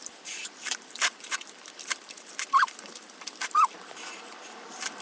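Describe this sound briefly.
Close-up eating sounds of chewy tteokbokki rice cakes: soft chewing, mouth smacks and light clicks of metal chopsticks against the plate.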